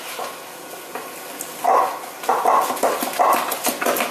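Silicone spatula stirring and folding thick almond-flour cake batter in a glass mixing bowl, with quick squelching, scraping strokes about three a second, starting about two seconds in.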